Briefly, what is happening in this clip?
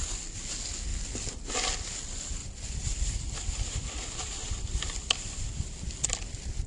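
Crunching, rustling and scraping handling noises in irregular bursts with short pauses, as a wooden squirrel feeder is cleared of snow and covered.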